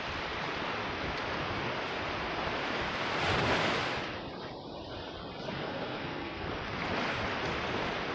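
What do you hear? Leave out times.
Small waves washing onto a sandy beach, with wind buffeting the microphone.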